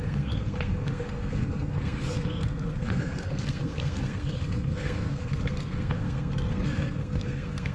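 Mountain bike rolling along a forest path: knobby tyres rumbling over concrete and packed dirt, with a steady hum, small clicks and rattles from the bike, and wind noise on the microphone.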